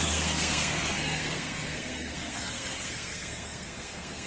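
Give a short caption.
Wind buffeting the microphone over the steady noise of road traffic.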